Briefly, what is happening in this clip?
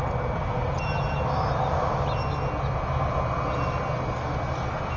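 Outdoor ambience.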